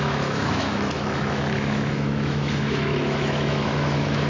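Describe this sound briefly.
Two-stroke chainsaw revved up in about six surges while cutting limbs.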